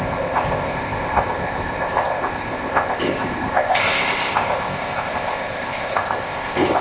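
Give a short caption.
Turntable stretch-wrapping machine running.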